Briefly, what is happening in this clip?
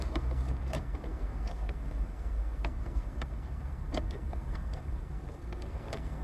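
Small, irregular clicks and scrapes of a long screwdriver working a screw loose deep behind plastic dashboard trim, over a low steady rumble.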